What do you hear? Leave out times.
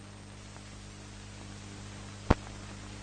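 Steady low hum with faint hiss from an old film soundtrack.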